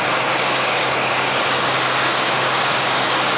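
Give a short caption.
Cabin noise of a single-engine high-wing light aircraft on landing approach: the piston engine and propeller drone steadily under a constant rush of airflow.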